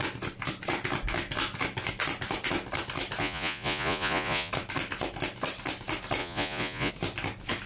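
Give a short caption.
A deck of tarot cards being hand-shuffled.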